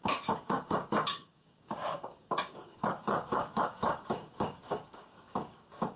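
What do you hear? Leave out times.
Kitchen knives chopping bell pepper, garlic and mushrooms on cutting boards.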